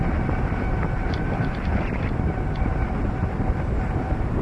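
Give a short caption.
A car driving along a paved road, heard through a camera mounted outside on the roof: wind buffeting the microphone over the rumble of the tyres.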